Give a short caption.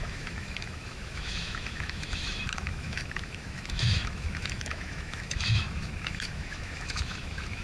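Kayak paddle strokes splashing and water rushing past the hull as a kayak runs a river rapid.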